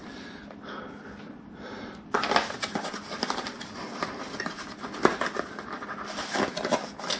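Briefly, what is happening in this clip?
A small cardboard product box being torn open along its perforated strip, paper-faced card crackling and ripping.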